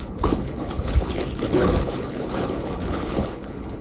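Plastic bags of snacks rustling and crinkling as they are handled, with one sharp knock about half a second in.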